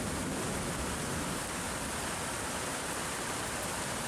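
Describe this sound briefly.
Heavy rain falling steadily.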